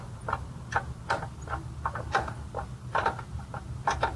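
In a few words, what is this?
wrench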